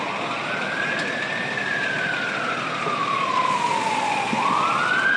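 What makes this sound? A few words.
siren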